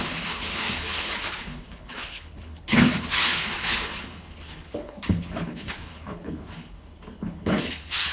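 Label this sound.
pouring grain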